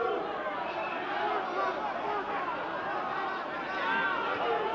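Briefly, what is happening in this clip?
Boxing arena crowd: many voices shouting and chattering at once in a steady roar through the whole stretch.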